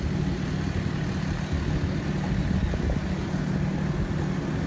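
Steady low hum of a motor vehicle engine idling, with a constant low drone and outdoor background noise and no distinct events.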